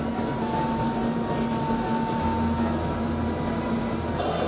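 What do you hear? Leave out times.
KF-21 fighter's twin General Electric F414 turbofan engines at high thrust on takeoff and climb-out: a loud steady roar with a high whine over it.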